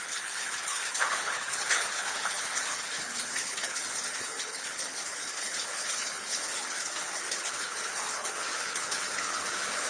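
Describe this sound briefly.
Heavy rain pouring onto a wet city street and its metal and plastic awnings, a steady rush with scattered drip ticks.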